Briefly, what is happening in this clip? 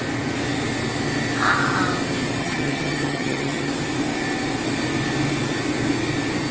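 Steady low hum of shop background noise.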